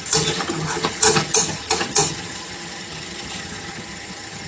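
Sfenj dough fritter sizzling in hot oil in a frying pan. In the first two seconds a spoon and fork knock against the pan about five times as oil is spooned over the top of the dough, then only the steady sizzle remains.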